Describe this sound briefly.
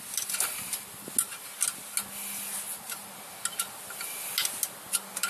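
Sharp metallic clicks of a ratchet wrench tightening the clutch pressure-plate bolts, coming singly and in small groups at an irregular pace, with a faint low hum underneath.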